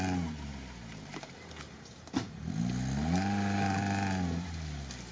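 Lada Niva engine revved hard under load twice, pitch rising, holding and falling off each time, as it strains to tow a stalled, non-starting UAZ out of deep mud on a taut line. A short sharp knock falls between the two revs.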